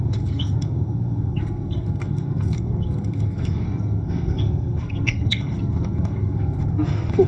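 Leghorn chicks giving short, soft high peeps now and then, with two clearer peeps about five seconds in, over a low steady background hum.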